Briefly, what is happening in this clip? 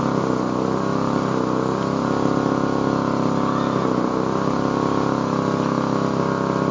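An engine running steadily.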